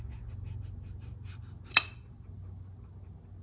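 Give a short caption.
Stuck pressure-control piston of an Audi 2.0 TFSI two-stage oil pump being worked out of its bore with channel-lock pliers: a run of small scratchy clicks as it grinds against the bore.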